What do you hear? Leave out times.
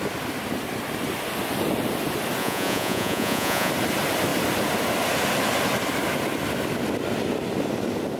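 Ocean surf breaking and washing up the beach, with wind buffeting the microphone.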